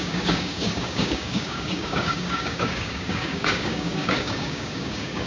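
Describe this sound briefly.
Railway passenger coaches rolling past close by: a steady rumble of wheels on rails, with irregular sharp clicks as the wheels cross rail joints.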